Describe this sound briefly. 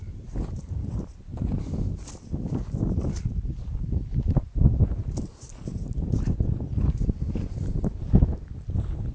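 Wind buffeting the microphone in gusts.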